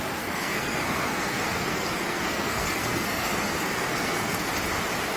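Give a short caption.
Steady rain falling, an even hiss of drops with no letup.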